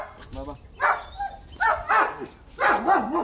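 A dog barking several times in short, separate calls, about one a second, with people's voices alongside.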